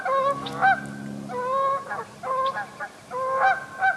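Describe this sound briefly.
Several Canada geese honking, calls coming in quick succession and overlapping one another.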